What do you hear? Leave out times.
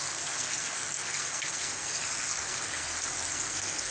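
Rain falling steadily on concrete paving and grass, an even hiss.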